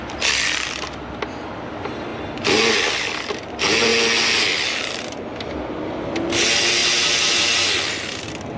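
Cordless power driver with a socket extension spinning fasteners out of the air box lid, running in four short bursts of about one to two seconds each.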